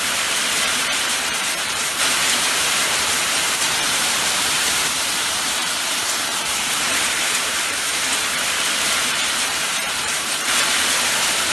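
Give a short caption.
Steady heavy rain falling, a dense, even hiss with a few slight shifts in loudness.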